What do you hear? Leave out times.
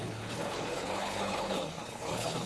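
50 cc Yamaha scooter engine running steadily on natural gas (methane) instead of petrol.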